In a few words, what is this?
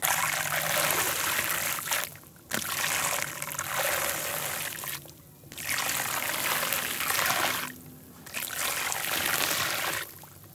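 dirt crumbling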